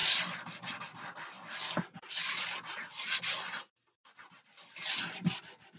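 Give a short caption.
Sandpaper rubbed by hand over a long wooden strip.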